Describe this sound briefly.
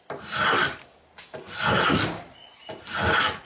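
Block plane blade rubbed back and forth by hand on fine sandpaper during sharpening.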